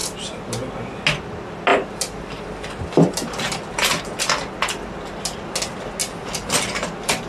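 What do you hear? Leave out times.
Small metal air-rifle parts clicking and clinking as they are handled and set down on a wooden table: irregular light taps.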